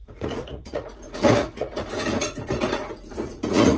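Irregular clinking and clattering of a hand mixer's metal wire beaters as they are handled and fitted, with no motor running.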